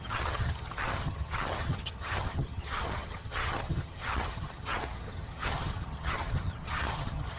Soundscapes > Nature
footsteps marshy ground 2
walking in May in the marshy fields of the island of Foula. Recorded with a zoom H5
gras, marsh, walking, footsteps